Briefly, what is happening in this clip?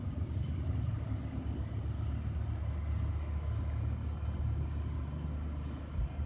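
Steady low rumble of a fire engine running beside a burning pickup truck.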